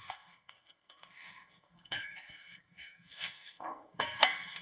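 Steel spoon scraping and clinking against a steel bowl and a stainless-steel mixer jar as soaked finger millet is scooped across, in several uneven scrapes with sharp clinks, the loudest near the end.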